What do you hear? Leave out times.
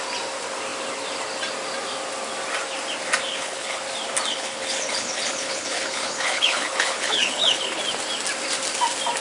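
Chickens clucking and birds chirping over and over, with a faint steady hum underneath.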